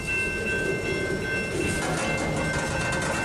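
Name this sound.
freight train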